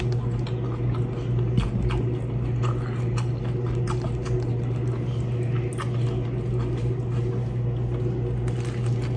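Close-up eating sounds: irregular small clicks and crackles as fingers pick seasoned ground beef and crumbs off a plate and tuck them back into a crisp taco shell, with chewing, over a steady low hum.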